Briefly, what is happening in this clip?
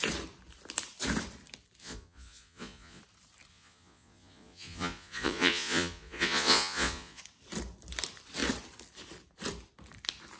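Hands kneading, squeezing and stretching a large lump of slime mixed with clay, giving sticky sounds made of many small crackles.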